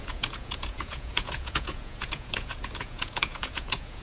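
Typing on a computer keyboard: a quick run of key clicks as a short phrase is typed, over a faint steady hum.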